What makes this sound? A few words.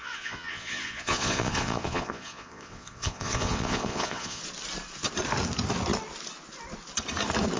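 hoe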